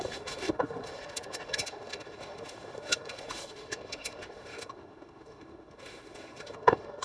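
A paper tissue rubbing against a clear plastic container as it is wiped out, with scattered small clicks and a few light knocks of the container being handled, the loudest near the end.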